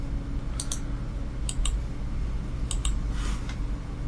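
Computer mouse button clicks: three quick double clicks about a second apart, over a faint steady electrical hum.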